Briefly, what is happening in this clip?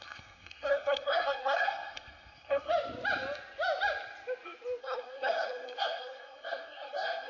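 Western hoolock gibbons singing.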